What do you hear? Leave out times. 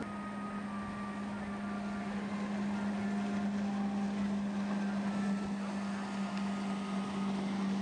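Cruise boat's engine droning at a steady pitch.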